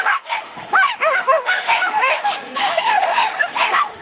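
Dog barking in quick, high-pitched yaps, several a second, without a break.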